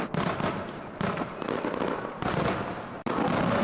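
Aerial fireworks bursting with a dense, continuous crackle and about four sharp bangs roughly a second apart.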